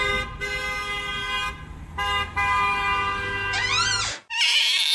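A car horn honking in several long, steady blasts of uneven length over a low engine hum. Near the end comes a short rising squeal, then about a second of noisy, wavering sound.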